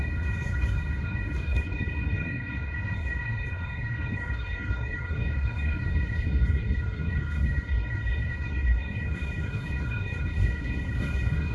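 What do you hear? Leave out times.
Freight cars (covered hoppers, a tank car, a centerbeam flatcar) rolling past a grade crossing with a steady low rumble of wheels on rail. Over it the crossing's warning bell rings without pause.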